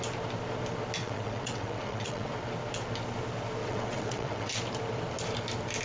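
Scattered light clicks and taps from fingers and nails handling a small cardboard product box and a phone. Near the end comes a louder run of scraping and crinkling as the box flap is worked open.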